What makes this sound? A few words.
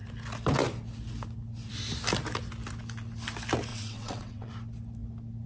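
packaging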